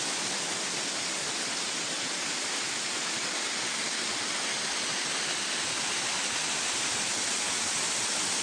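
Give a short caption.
Beușnița waterfall's white water pouring over limestone ledges: a loud, steady rush.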